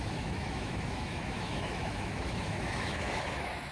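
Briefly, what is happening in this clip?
Intermodal container freight train running through the station: a steady rumble of wagon wheels on the rails.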